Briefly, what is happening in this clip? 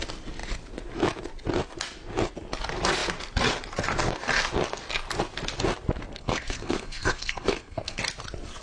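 Close-miked crunching and chewing of frozen ice dusted with matcha powder: a fast, unbroken run of crisp cracks and crunches as the ice is bitten and ground between the teeth.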